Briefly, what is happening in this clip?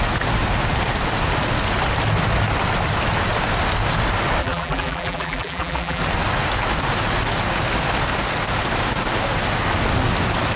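Steady rain falling: an even hiss of drops, with a low rumble swelling underneath now and then.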